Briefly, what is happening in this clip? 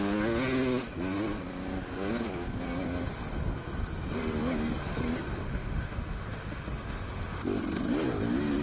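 Enduro motorcycle engines revving hard, the pitch rising and falling quickly and repeatedly as the throttle is worked.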